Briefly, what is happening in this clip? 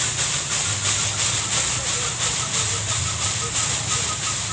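Open rice-paddy ambience: a steady hiss with a high, even drone.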